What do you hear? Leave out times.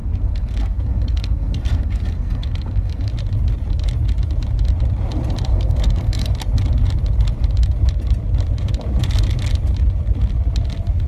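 Car driving on a gravel road, heard from inside the cabin. A steady low engine and road rumble runs throughout, with frequent small clicks and knocks.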